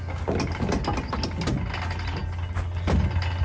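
Footsteps and scattered knocks on a metal playground platform, with a louder thump about two and a half seconds in, over a steady low rumble.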